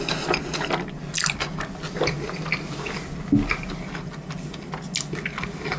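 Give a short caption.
Close-miked biting and chewing of a slice of Chicago-style pizza with a thick crust: crisp crunches and many short wet clicks.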